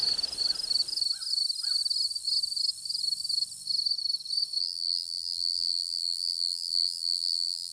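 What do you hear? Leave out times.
Insect chorus trilling in a fast, even pulse, with a higher insect hiss that comes and goes.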